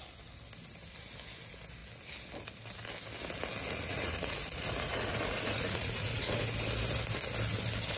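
Chicken breasts and hamburger patties sizzling on a charcoal grill, a steady hiss with small crackles. The sizzle grows louder from about three seconds in.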